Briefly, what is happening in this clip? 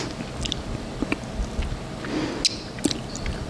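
Close-miked mouth sounds of eating sticky honey off a spoon: wet smacks and many small sticky clicks of lips and tongue.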